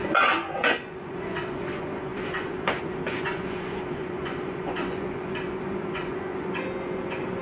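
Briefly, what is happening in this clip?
Kitchen dishes and utensils clattering as they are handled.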